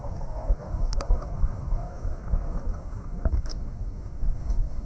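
Low rumble of wind and handling on a microphone held just above river water, with water lapping and a few sharp clicks.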